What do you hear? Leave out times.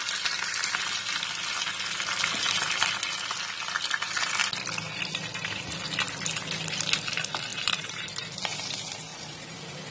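Mustard seeds crackling and popping in hot oil in a small pan for a tadka.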